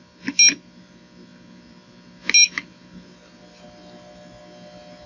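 Arcom Quiver XT handheld meter beeping as its keypad buttons are pressed: two short high beeps about two seconds apart, over a faint steady hum.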